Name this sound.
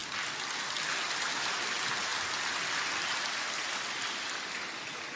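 crowd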